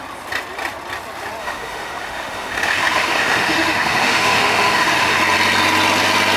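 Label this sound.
truck engine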